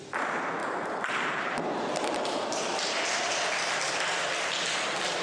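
Crowd of spectators applauding a bocce shot, breaking out suddenly just after the start and going on steadily, with a few sharper claps standing out about two seconds in.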